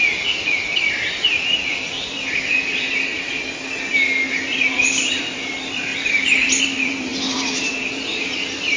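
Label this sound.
bird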